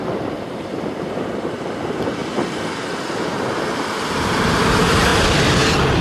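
Wind buffeting the microphone in a steady rush, swelling into a stronger gust about four and a half seconds in.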